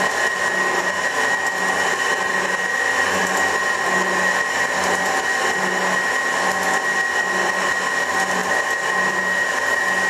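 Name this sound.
metal shaper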